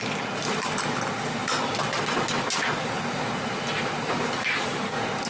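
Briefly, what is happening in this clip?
A metal spoon clinking and scraping against a black earthenware pot of bubbling stew on a gas range.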